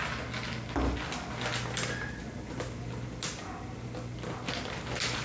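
Scattered light clicks and knocks, the strongest a dull thump about half a second in, over a steady low hum.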